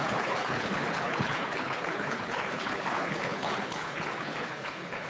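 Large crowd applauding, many hands clapping at once, slowly dying down.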